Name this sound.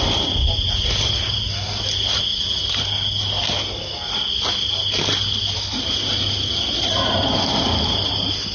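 elephant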